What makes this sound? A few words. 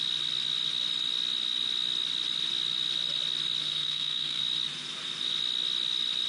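insect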